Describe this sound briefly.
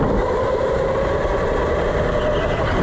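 Electric go-kart's motor whining steadily over a rushing noise.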